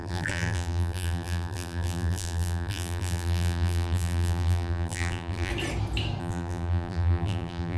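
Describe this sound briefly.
Water dripping and small splashes as raw fish are cleaned by hand in a sink, with a few brief knocks against the plastic basin, over a steady low hum.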